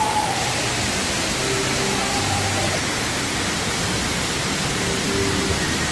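Steady hissing background noise of a busy casino floor, with a few faint short tones drifting through it.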